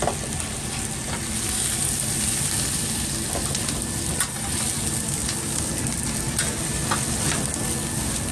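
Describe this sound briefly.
Chicken and vegetables sizzling on a hot flat-top steel griddle, with a metal spatula scraping and clacking on the plate now and then as the food is pushed and gathered up.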